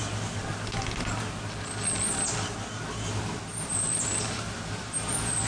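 Steady low hum of distant traffic, with short high-pitched chirps every second or two and a brief rustle about half a second in.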